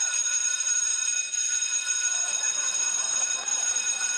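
A steady high-pitched whine of several unchanging tones held together over faint background noise.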